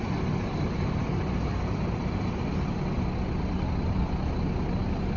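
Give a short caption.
Volvo B11R coach's six-cylinder diesel engine running steadily at idle.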